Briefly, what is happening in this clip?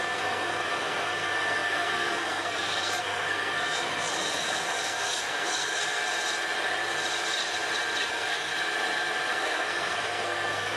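Metal lathe running steadily, a many-toned whine and hum as the four-jaw chuck spins a drill chuck arbour under a cutting tool.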